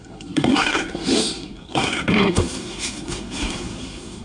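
Close-up mouth sounds of someone chewing food, with a few sharp clicks and soft breathy noises in between.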